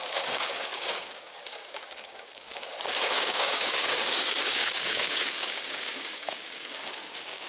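Small dead tree being pushed over: scattered crackles of wood and dry branches. About two and a half seconds in comes a loud rush of crackling and swishing as the falling tree and its dead branches crash through neighbouring branches, fading over a couple of seconds.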